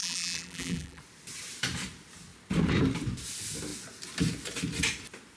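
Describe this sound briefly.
Screwdrivers working the screws out of a Honda EM400 generator's metal case: irregular small clicks and scrapes of metal on metal.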